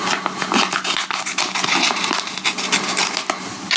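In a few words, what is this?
plastic bag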